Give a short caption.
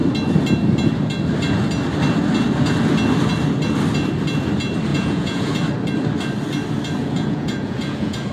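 Empty freight cars rolling past with steady wheel rumble and clatter, while the crossing signal's mechanical bell rings on without a break.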